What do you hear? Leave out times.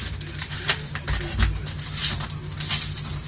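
Gloved hands opening and handling trading-card packs and cards: plastic wrappers crinkling and rustling, and cards and packs clicking and tapping at irregular moments, with a few soft thumps.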